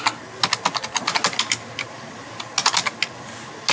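Typing on a computer keyboard: a quick run of keystrokes over the first second and a half, a pause, then a short burst of a few keys near three seconds and a single key just before the end.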